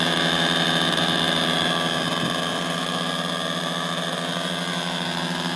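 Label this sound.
model aircraft engine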